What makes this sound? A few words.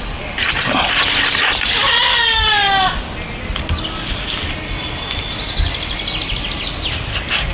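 animal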